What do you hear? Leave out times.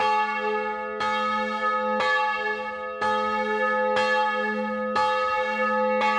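A single bronze church bell with the strike note A-flat, cast in 2006 by Rudolf Perner, swing-ringing.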